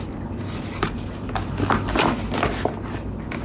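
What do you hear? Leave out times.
Stiff paper gift bag and its ribbon crinkling and rustling as hands untie and open it, in short, irregular crinkles, a few of them sharp.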